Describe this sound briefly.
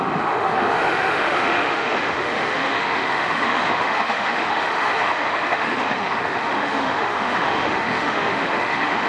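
Express passenger train of ICF coaches behind a WAP4 electric locomotive passing close at speed, a loud steady rush of wheels running on the rails.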